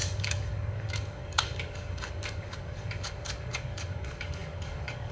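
Light, irregular clicks and taps of small metal parts as a thin bolt is handled and turned into an MK8 extruder's aluminium clamp with a screwdriver, with one sharper click about one and a half seconds in.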